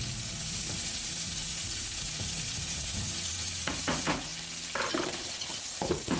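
Meat sizzling steadily in bacon grease in a cast-iron skillet, with a wooden spoon stirring grits in a pot. In the second half come several sharp knocks of the spoon and a lid being set on the pot.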